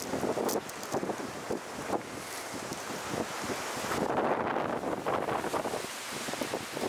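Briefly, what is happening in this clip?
Bushfire burning through eucalypt bush: an uneven rushing noise with crackles, surging as wind buffets the microphone.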